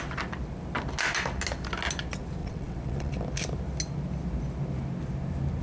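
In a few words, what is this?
cleaning tools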